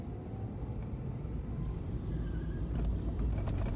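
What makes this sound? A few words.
car interior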